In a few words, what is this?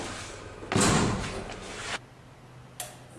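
hammer head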